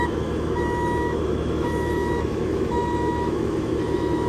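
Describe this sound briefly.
Bobcat compact track loader's diesel engine running steadily.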